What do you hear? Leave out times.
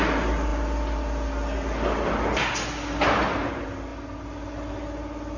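Sharp bangs of building work, four in all at uneven gaps.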